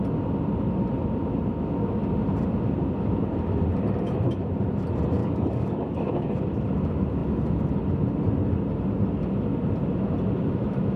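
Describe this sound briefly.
Tobu Spacia limited express train running at speed, heard from inside the passenger cabin.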